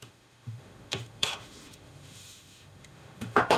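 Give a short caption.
Small metal clicks and clinks of pointed pliers and fingers handling a dial cord and its tension spring against a steel radio chassis.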